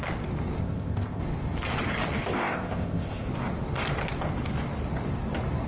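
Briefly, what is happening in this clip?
Paper posters being torn off a wall and crumpled: several short rustling bursts.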